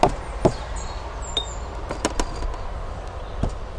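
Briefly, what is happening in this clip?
A few irregular sharp knocks and clicks.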